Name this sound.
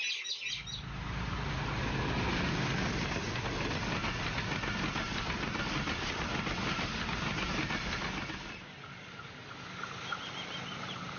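passenger train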